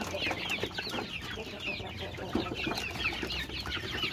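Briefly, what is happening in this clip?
A crowded flock of young kampung chickens peeping and clucking without a break, many short calls overlapping.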